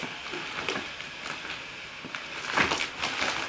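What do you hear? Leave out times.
Plastic roll-up space-saver bag packed with clothes crinkling and rustling as it is rolled up by hand to push the air out through its vent.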